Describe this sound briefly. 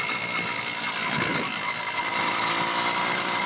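Two-stroke motorized-bicycle kit engine running on the move, its speed rising and falling several times as the throttle is worked, with the rapid "tatatatatat" rattle the rider hears especially when backing off the throttle; where in the motor it comes from is unknown.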